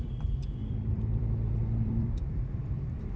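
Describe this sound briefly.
Steady low rumble of a car driving on the road, heard from inside the cabin.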